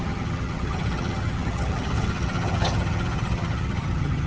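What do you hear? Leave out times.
Diesel dump truck engines running steadily, with a few short air-brake hisses.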